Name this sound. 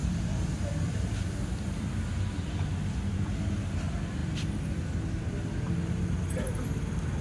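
motorcycle engine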